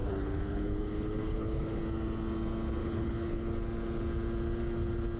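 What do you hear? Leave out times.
Rieju MRT 50's two-stroke 50cc single-cylinder engine (Minarelli AM6), derestricted with its stock exhaust, running under steady cruise while riding.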